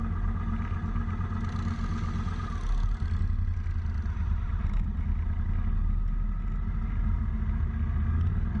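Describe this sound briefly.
Motorcycle engine running as the bike rides slowly through turns.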